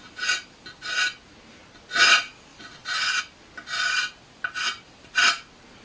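Stick of chalk scraping across a terracotta plant pot in short sketching strokes, about eight of them, each under half a second.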